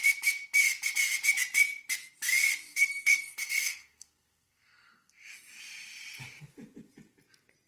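Tiny plastic recorder blown in a quick run of short, shrill toots on one high, breathy note for about four seconds, then a fainter airy blow about five and a half seconds in.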